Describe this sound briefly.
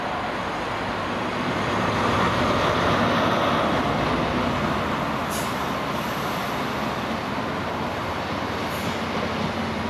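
A Network Rail HST measurement train with Class 43 diesel power cars passing.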